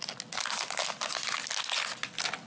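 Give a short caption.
Foil wrapper of a Score 2020 NFL trading card pack being torn open at its crimped end and peeled apart by hand.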